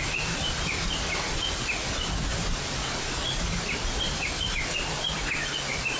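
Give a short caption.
Wild songbirds chirping and singing.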